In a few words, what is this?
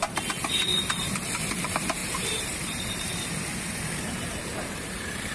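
spatula on griddle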